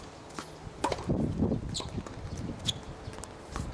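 Tennis rally on a hard court: a series of sharp, short pops from ball strikes and bounces, about one a second, with footsteps and low rumbling noise underneath.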